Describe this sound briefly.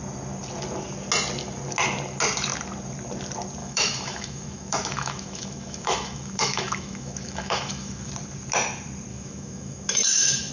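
A metal spoon clinking against a stainless steel pot while stirring vegetables and mushrooms in water: about fifteen sharp, uneven clinks.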